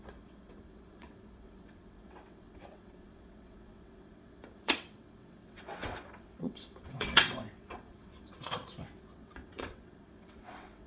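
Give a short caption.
Clicks and knocks of 3D-printed plastic engine-model parts being handled and pressed together as the cylinder head and intake manifold are fitted onto the block.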